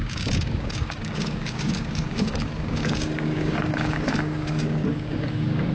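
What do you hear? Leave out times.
Bike riding along a dirt trail: tyres rolling and crunching over the ground, with frequent sharp snaps and clicks.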